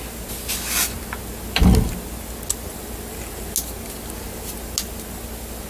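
LEGO Technic plastic beams, pins and connectors being handled and pressed together: a dull thump about two seconds in, then two sharp clicks about a second apart, with a few softer ticks.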